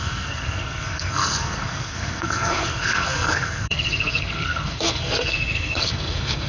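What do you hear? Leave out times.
A metal spatula scrapes and clinks against an iron karahi as a thick vegetable curry is stirred.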